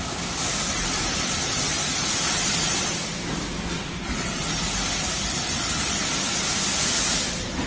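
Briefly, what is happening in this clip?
Machinery running on a gabion wire-mesh production line.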